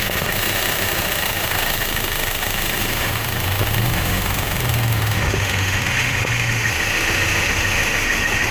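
A car engine idling with a steady low hum, with a few faint clicks.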